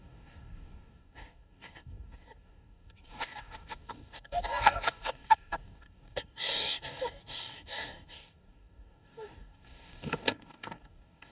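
A woman screaming and gasping for several seconds, starting about three and a half seconds in. A few faint clicks come before it, and a single sharp knock near the end.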